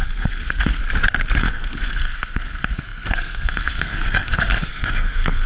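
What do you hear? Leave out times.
Mountain bike rattling and clattering at speed over a rough gravel track, with wind buffeting the bike-mounted camera's microphone.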